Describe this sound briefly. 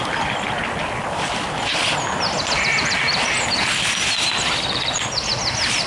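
Camouflage fabric of a pop-up ground blind rustling as it is pulled into shape, with a few sharp clicks from its frame. A small songbird sings quick trilling phrases of rapid repeated notes several times in the background.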